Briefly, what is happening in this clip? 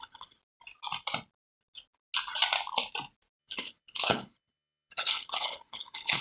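Crinkling and rustling of plastic packaging in irregular bursts, with a few light knocks from things being handled on the table.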